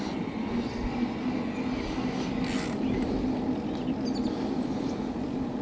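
E-bike on the move: a steady drive hum with rolling and wind noise, and a brief rush of noise about two seconds in.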